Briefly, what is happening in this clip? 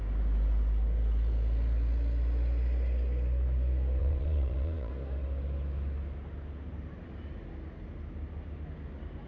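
Motor vehicle engines passing close by in street traffic, with a deep steady engine note.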